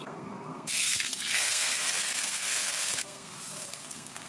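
Chopped eel pieces dropped into hot rapeseed oil in a wok: a loud sizzle bursts up about a second in, then after about two seconds settles into a quieter, steady frying sizzle.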